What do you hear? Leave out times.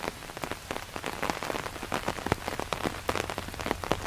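Steady rain: a dense, irregular patter of separate drops tapping close by over a soft wash of rainfall.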